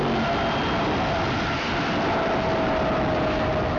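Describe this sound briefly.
Jet truck's turbine engine running with a steady roar and a high, even whine while it shoots flames.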